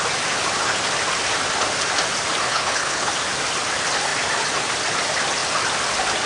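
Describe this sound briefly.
Heavy rain falling steadily, a dense, even patter of drops with no break or change.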